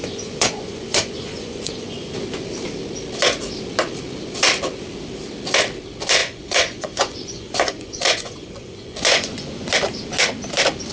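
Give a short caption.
Kitchen knife slicing a cucumber on a plastic cutting board.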